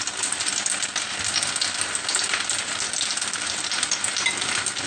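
Slice of bread coated in besan (gram-flour) batter shallow-frying in oil in a frying pan: a faint steady sizzle with scattered small crackles.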